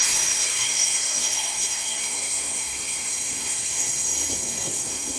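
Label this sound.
train wheels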